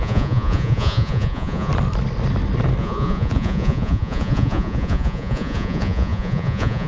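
Steady low rumble of wind and road noise on an action camera's microphone as a road bike climbs a steep grade, with scattered small clicks.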